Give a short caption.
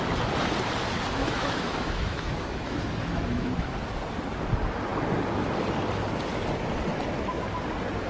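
Muffled underwater bubbling and gurgling from scuba breathing, heard through a camera housing, with a few clicks.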